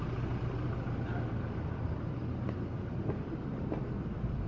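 Steady low rumble of road traffic on a city street, with a few faint footfalls on pavement.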